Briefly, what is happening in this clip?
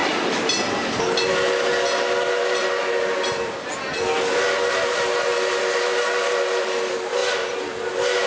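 Steam locomotive whistle blowing three long blasts, several tones sounding together, with short breaks between them, over the clickety-clack and rolling noise of the train's wheels on the rails.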